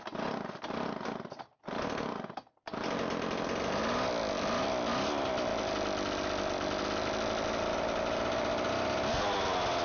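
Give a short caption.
Homelite XL 26.2cc two-stroke chainsaw engine running after a long layup, its speed rising and falling repeatedly. Its idle, set a little high, is being turned down at the carburetor.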